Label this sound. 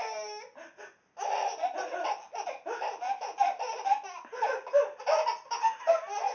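baby laughter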